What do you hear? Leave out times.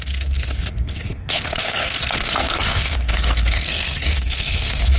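A cloth rubbing over grey PVC drain fittings, wiping them clean with PVC cleaner before gluing.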